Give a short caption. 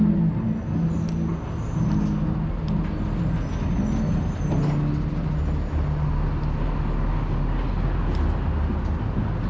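Urban street traffic: the steady low running of car and bus engines.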